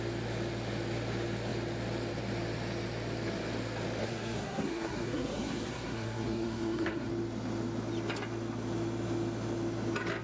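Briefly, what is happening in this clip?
Kubota diesel engine and hydraulics of a 4-ton mini excavator running steadily at working speed while the boom and bucket swing, with a steady whine over the engine noise and a few sharp clicks and knocks.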